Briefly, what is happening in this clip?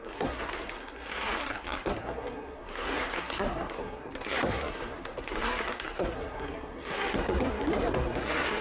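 Fireworks display.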